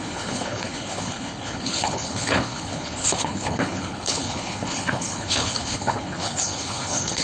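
Paper pages of a school textbook being turned by hand: irregular crisp rustles and soft page flaps, busiest from about one and a half to five and a half seconds in, with a sharp flick near the end.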